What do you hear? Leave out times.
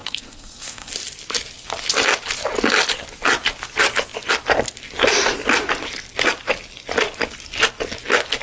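Close-miked chewing of a laver-wrapped kimbap roll filled with fermented herring.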